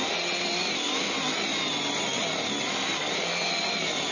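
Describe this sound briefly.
Kamolee battery-powered mini chainsaw with a 4-inch bar running steadily while cutting into a kapok tree trunk: an electric motor whine over the rasp of the chain, its pitch wavering slightly under load.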